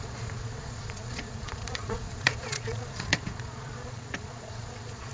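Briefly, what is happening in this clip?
Stingless bees buzzing steadily around their opened hive.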